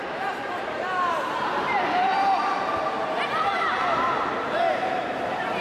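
Spectators shouting and calling out over one another in many short yells, above a steady hubbub of crowd voices.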